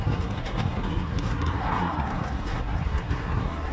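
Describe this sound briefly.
Motor traffic passing on a nearby road, several vehicles swelling up and fading, over a steady low rumble.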